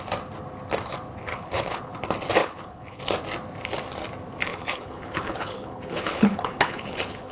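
Speculoos biscuits being crushed in a small bowl: irregular crunching and crackling as the crisp biscuits break into crumbs and powder.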